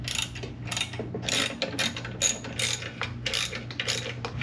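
Hand ratchet wrench clicking in quick, uneven runs as it backs out the stock exhaust muffler's mounting bolts on a Honda Navi.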